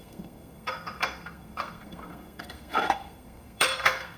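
Cut-glass shot glasses and their cardboard box handled on a glass tabletop: several light clinks and knocks at irregular intervals, the loudest about four seconds in.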